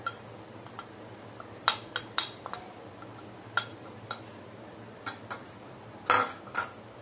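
Small steel spoon tapping and scraping against a container and a stainless steel bowl while scooping ginger garlic paste: a scatter of sharp clinks, a quick cluster of them a little over one and a half seconds in, and the loudest nearly six and a half seconds in.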